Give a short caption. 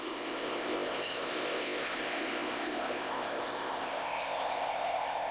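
EP07 electric locomotive and its PKP Intercity passenger coaches passing at speed.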